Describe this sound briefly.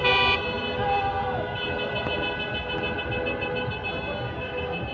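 Many car horns honking in a celebration motorcade.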